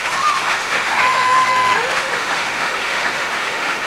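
Audience applauding steadily after a speaker's closing words.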